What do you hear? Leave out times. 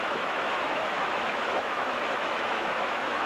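Steady rushing noise of an outdoor square.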